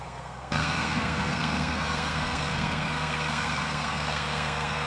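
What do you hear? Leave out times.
Farm tractor engines and peanut harvesting machinery running steadily as diggers lift the peanut vines and a peanut combine works the rows.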